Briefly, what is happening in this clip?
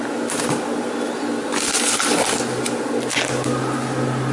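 Plastic comic-book bags crinkling and rustling in short bursts as bagged comics are handled, set down on a stack and drawn from a box.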